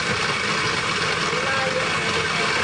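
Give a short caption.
Kitchen cooker hood extractor fan running.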